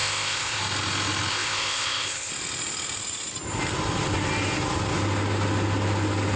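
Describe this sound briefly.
SOOSAN STD14E crawler drill rig running.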